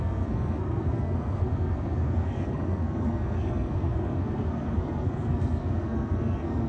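Steady low rumble of a business jet in flight, heard inside the cockpit: engine and airflow noise.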